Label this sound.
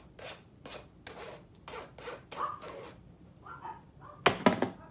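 strainer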